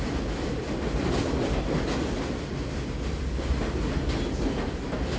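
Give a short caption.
R46 subway train pulling into an elevated station: a rumble that grows louder as it approaches.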